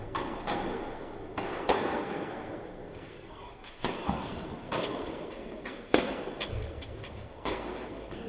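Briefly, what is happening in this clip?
Tennis ball being struck by rackets and bouncing during a point on an indoor court.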